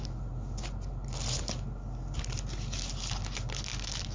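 Crinkly wrapper of a chocolate bar being torn open and handled: a run of sharp crackles, sparse at first and coming thick and fast from about halfway through, over a low steady hum.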